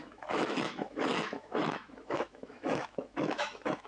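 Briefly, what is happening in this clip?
Freezer frost being bitten and chewed close to a microphone, in many quick crunches.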